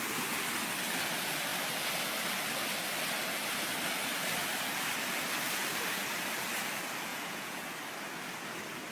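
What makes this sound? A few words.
flood water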